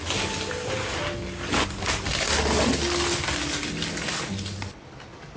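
Paper and cardboard packing crinkling and rustling, with quick crackles, as a puppy chews and tugs at it. The rustling stops abruptly about four and a half seconds in.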